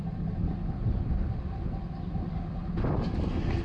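GMC Sierra pickup's engine running steadily, with wind on the microphone and a brief metallic clatter about three seconds in.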